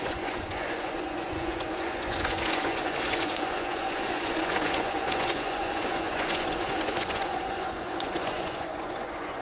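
Loaded bicycle rolling along the road: a steady hum of tyres and drivetrain over rushing noise, with scattered light clicks and rattles.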